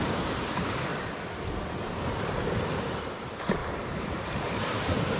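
Sea surf washing onto the beach in a strong wind, with gusts buffeting the microphone: a steady noise of waves and wind. The sea is building up in the wind.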